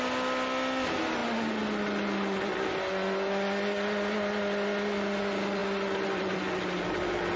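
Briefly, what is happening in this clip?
Indy NXT race car's turbocharged four-cylinder engine heard from the cockpit at speed, holding a steady high note with small gear-change steps.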